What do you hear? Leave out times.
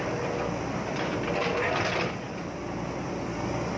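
JCB ecoXcellence backhoe loader's diesel engine running steadily under load while its rear bucket scrapes through loose rock and stone.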